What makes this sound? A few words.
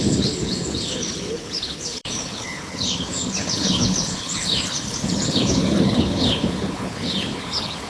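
birds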